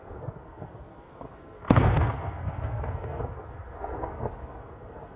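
Aerial fireworks booming: one sharp, loud boom about one and a half seconds in rolls on and fades, over a low, continuous rumble of echoing reports.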